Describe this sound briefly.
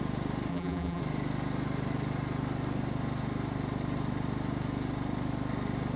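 Husqvarna lawn tractor's engine running at a steady speed while the tractor is driven along, heard close from the seat.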